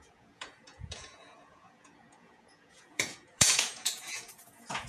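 A hammer drives a steel rod, used as a drift, against a motorcycle's steering head bearing cup to knock the cup out of the head tube. After a few light taps, there is a quick series of about six metal-on-metal blows. The second blow is the loudest and rings.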